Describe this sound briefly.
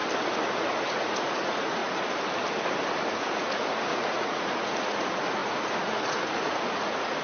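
Steady rain falling on wet ground and into shallow puddles, an even hiss with many separate drops ticking and splashing through it.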